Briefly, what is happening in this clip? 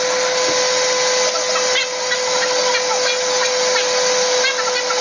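Countertop blender motor running steadily at one pitch, puréeing cooked chiles and tomatoes in their cooking broth into a red sauce.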